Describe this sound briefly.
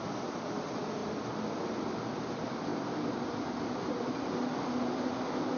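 Electric commuter train in pouring rain, the rain's hiss running through it all.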